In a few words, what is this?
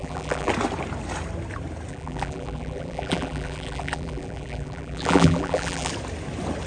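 sea waves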